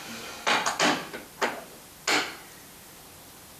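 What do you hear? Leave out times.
Soft rustling.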